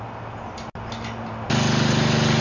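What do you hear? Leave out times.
Honda HRC216 lawnmower engine running steadily at a low, even speed.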